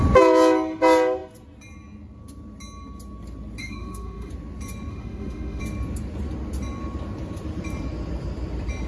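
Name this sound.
train horn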